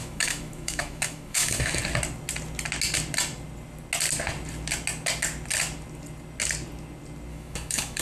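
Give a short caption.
Light, irregular clicks and taps of hands stuffing vegetables with rice filling from a steel bowl.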